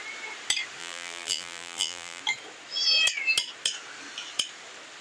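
A cat meowing: a falling call trailing off at the start and a longer falling meow about three seconds in. A spoon clicks sharply against a plate several times in between.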